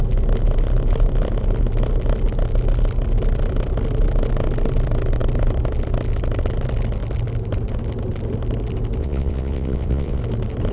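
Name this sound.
aircraft engine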